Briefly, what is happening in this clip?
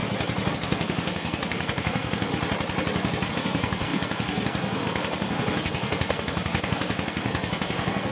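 Sawmill machinery running: a rapid, even engine beat under a dense steady noise.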